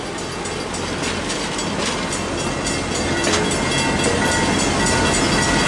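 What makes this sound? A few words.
train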